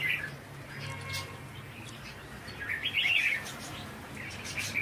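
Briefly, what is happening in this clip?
Birds chirping.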